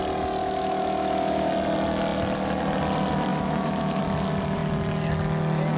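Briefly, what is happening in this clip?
Engines of two Udet Flamingo biplanes droning steadily as the planes fly past, the pitch holding nearly level with slight drifts.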